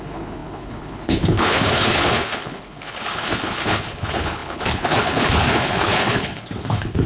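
Loud crinkly rustling and scrabbling from a fabric cat play tunnel and a balled-up eco bag as a cat dives into the tunnel and bats the bag about; it starts suddenly about a second in and goes on in uneven surges.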